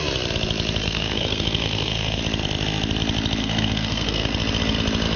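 Two-stroke chainsaw dropping from a quick rev to a steady idle at the start, then idling evenly with a fast, regular pulse.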